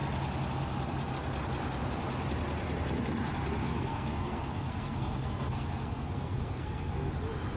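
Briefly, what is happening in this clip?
Nissan Titan XD's Cummins turbo-diesel V8 idling steadily.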